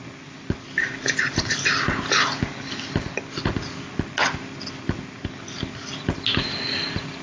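Round plastic magnetic markers being set one after another onto a magnetic coaching board: a string of light, separate clicks, about one or two a second.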